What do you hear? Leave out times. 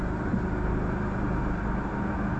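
MTR M-train electric multiple unit running through a tunnel, heard from inside the car: a steady rumble of wheels on the track with a faint steady hum.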